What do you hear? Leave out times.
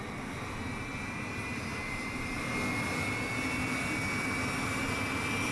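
Armstrong Siddeley Viper turbojet running on a test rig: a steady rush of engine noise with a high whine that slowly rises in pitch as the engine grows louder.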